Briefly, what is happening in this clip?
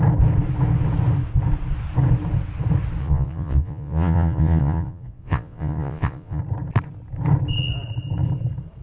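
Paintball markers firing in irregular strings, with balls smacking against inflatable bunkers, over a loud, uneven rumble in a large indoor hall.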